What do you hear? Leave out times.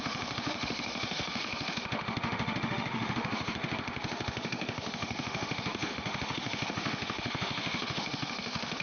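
Homemade table-mounted circular saw ripping a plank of old trembesi (rain tree) wood, its drive engine running steadily under the rasp of the blade in the timber. The bright cutting hiss eases off briefly a few times as the board is fed.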